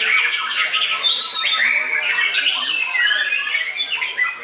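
White-rumped shama singing a fast, unbroken stream of varied whistles, glides and harsh chattering notes, mixed with other songbirds singing at the same time.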